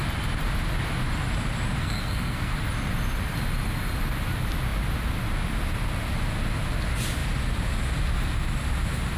赤土崎公園, Hsinchu City - City Ambiences
Off hours, in the park, traffic sound, City Ambiences, Binaural recordings, Sony PCM D100+ Soundman OKM II
East District, Hsinchu City, Taiwan